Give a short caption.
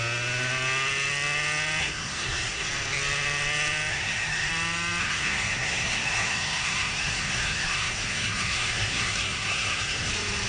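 Racing go-kart engine heard from on board.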